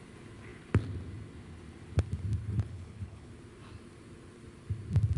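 Steady low hum from the room's sound system, with three sharp clicks spread through it. A voice starts up low near the end.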